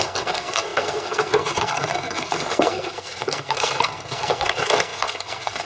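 Corrugated cardboard packaging insert being lifted and worked out of a cardboard box: an irregular run of scraping, rustling and tapping of cardboard on cardboard, with a sharper knock about two and a half seconds in.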